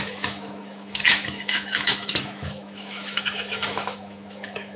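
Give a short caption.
Irregular clicks, taps and short scrapes of a small power-supply circuit board and its sheet-metal tray being handled and turned over on a workbench, over a low steady hum.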